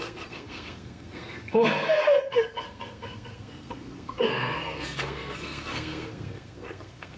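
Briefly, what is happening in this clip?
A man panting and breathing out hard from the burn of very spicy Korean fire noodles.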